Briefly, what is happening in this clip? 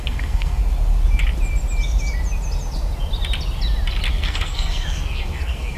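Small birds chirping, many short falling chirps, over a steady low outdoor rumble, with a few sharp clicks scattered through.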